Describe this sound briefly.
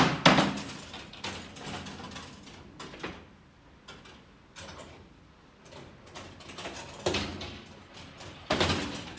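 Balls running through a binary-adder marble sculpture of brass tracks and 3D-printed joints. They make irregular clacks and knocks as they roll along the brass rails and trip the switches.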